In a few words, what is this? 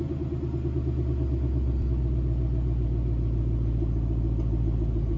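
car engine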